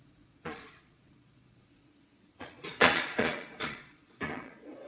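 Metal pots and pans clattering in a kitchen cupboard as they are rummaged through and a saucepan is pulled out: a single knock about a second in, then a burst of sharp clanks from about two and a half seconds on, the loudest near three seconds.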